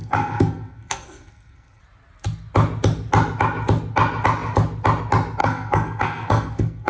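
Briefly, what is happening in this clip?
Cleaver mincing raw pork on a wooden cutting board.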